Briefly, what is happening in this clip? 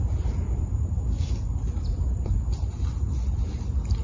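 Steady high-pitched drone of insects over a low steady rumble, with a few short clicks and knocks from footsteps on the dirt during a run-up.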